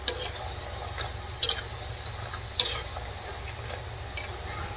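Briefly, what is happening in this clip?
Dough snacks deep-frying in hot oil in an iron kadhai, a steady sizzle.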